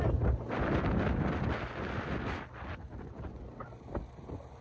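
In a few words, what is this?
vehicle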